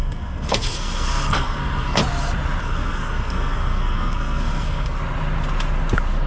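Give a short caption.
Volvo FM4 truck's diesel engine running steadily on the move, with road noise.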